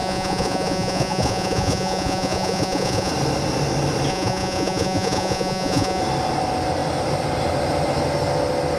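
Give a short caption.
Hamburg S-Bahn class 472 electric multiple unit heard from inside the passenger car, running with a steady rumble and the whine of its traction motors.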